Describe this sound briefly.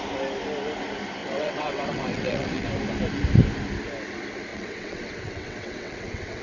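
Indistinct background conversation of people outdoors.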